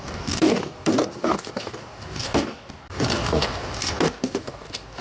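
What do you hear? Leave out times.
Plastic 20 oz Powerade bottle, partly filled with water, handled right at the microphone: about a dozen irregular sharp knocks and bumps, with water sloshing inside.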